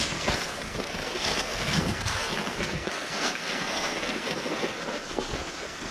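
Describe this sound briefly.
Alpine skis sliding and scraping over packed groomed snow at speed, with wind rushing over the microphone.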